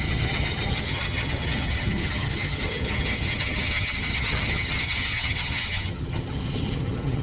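A large engine idling steadily, with a deep pulsing rumble underneath; a steady hiss over it thins out about six seconds in.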